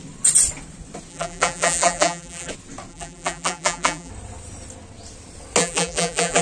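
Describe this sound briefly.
Snap-off utility knife at work on cardboard: several runs of rapid clicks.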